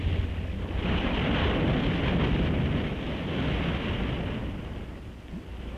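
Ocean surf crashing and washing, a heavy rumble and hiss that swells about half a second in and dies down near the end.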